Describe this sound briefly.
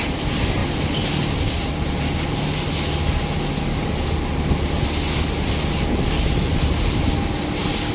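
Water hose spraying a jet of water over a bull, with a steady mechanical drone and hum underneath.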